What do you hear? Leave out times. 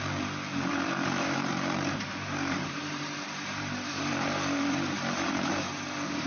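Concrete block-making machine running a moulding cycle.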